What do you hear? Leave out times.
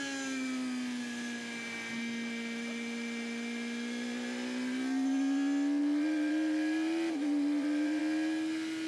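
2008 Yamaha R1's inline-four engine at racing speed, picked up by a camera on the bike, its pitch climbing and falling through the corners with several quick dips.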